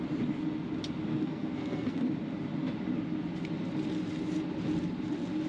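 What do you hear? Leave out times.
Steady rumble of a passenger train running, heard from inside a sleeper carriage.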